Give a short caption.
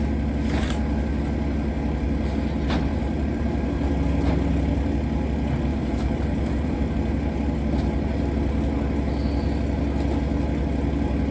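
Steady low drone of a fishing boat's diesel engine running.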